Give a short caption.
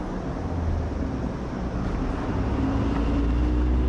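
Road traffic.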